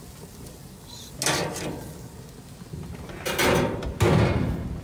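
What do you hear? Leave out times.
Metal grill tongs scraping and clanking against a grill grate in a few short bursts.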